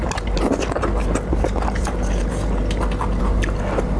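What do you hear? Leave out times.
Close-up eating sounds of Korean noodles being eaten with chopsticks: wet chewing and mouth noises, with many quick sharp clicks of chopsticks against the tray.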